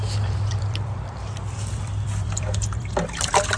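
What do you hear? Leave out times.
Liquid trickling and splashing into pond water.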